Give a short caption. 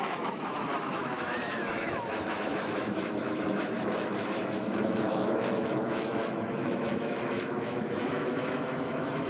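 Jet noise from Blue Angels F/A-18 Hornets flying overhead, loud with a sweeping shift in tone as a jet passes.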